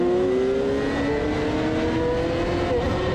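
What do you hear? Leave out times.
Yamaha R6's inline-four sport-bike engine at high revs with heavy wind rush. The engine note sinks slowly as the throttle eases.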